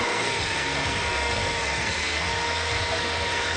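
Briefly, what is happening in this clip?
Steady high-pitched motor whine of a radio-controlled John Deere self-propelled forage harvester model running as it picks up grass, its pitch dipping briefly a few times.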